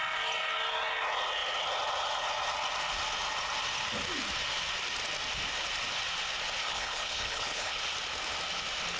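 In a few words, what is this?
model train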